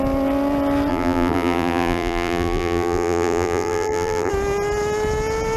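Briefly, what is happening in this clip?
Racing superbike engine at high revs, heard from on board.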